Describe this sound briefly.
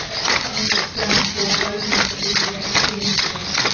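Two hobby servos working the legs of a walking robot insect: a rapid, irregular clatter of clicks and scrapes as the legs step on a tiled floor, over a faint motor hum.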